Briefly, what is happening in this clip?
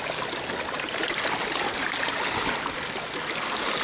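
Swift river water rushing steadily past a bamboo raft, an even rushing noise with faint scattered splashes.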